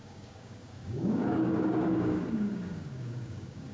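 A motor vehicle driving past. Its engine swells and rises in pitch about a second in, peaks, then drops in pitch and fades away. Under it is a steady low hum.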